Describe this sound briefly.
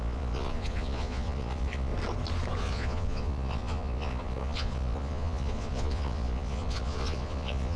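A person chewing and biting food close to the microphone, with scattered short crunchy clicks, over a steady low hum.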